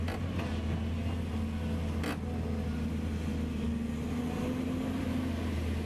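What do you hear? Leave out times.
Volvo EC210B excavator's six-cylinder diesel engine running steadily, with a deep hum, and a scattering of short, sharp metallic clicks and knocks.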